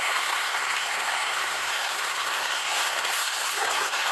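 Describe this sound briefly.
Wood lathe turning: a chisel cutting into a spinning blank of pale and reddish wood, a steady scraping hiss of shavings coming off.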